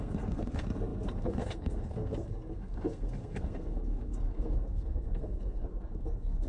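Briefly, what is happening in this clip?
A car driving over a rough dirt track.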